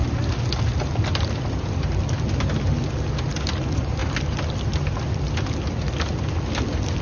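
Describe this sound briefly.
Steady rain falling, with many small drop ticks over an even hiss and a low steady rumble underneath.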